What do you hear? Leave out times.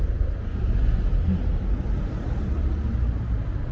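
Road traffic on a city street: cars passing close by one after another, a steady rumble of tyres and engines that swells as each goes past.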